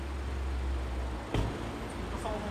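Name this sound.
car engine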